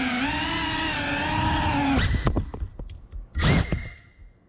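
Cinewhoop FPV drone's brushless motors and ducted propellers whining, the pitch rising and falling with the throttle. The whine cuts off suddenly about two seconds in, followed by small knocks and then two short loud bursts about a second apart as the drone comes down.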